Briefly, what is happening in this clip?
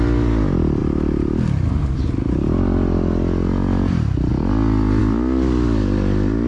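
Yamaha dirt bike engine being ridden, its pitch repeatedly climbing and dropping as the throttle is worked and gears change.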